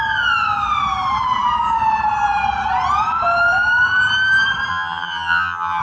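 Two or more emergency vehicle sirens wailing at once, each slowly rising and falling in pitch and out of step with the others, loud over a low rumble of background noise.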